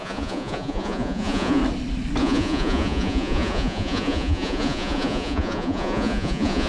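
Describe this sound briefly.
Mountain bike rolling down a dirt trail: continuous tyre and ride noise from the bike over the ground.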